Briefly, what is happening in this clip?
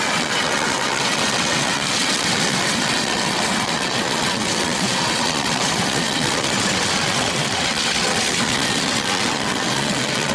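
Union Pacific manifest freight train's cars rolling past close by, a steady loud noise of steel wheels running on the rails that does not let up.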